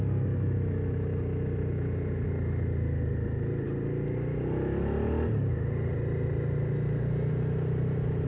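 A 2017 Suzuki SV650's 645 cc V-twin engine under way, heard through its Scorpion carbon-fibre slip-on exhaust as a low growl. Its pitch rises about halfway through, then drops sharply a couple of seconds later.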